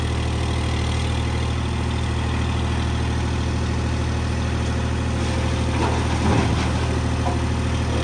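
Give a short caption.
Swaraj 963 FE tractor's diesel engine running steadily while it powers a backhoe attachment digging soil and dumping it into a trolley; the engine note shifts abruptly a few times.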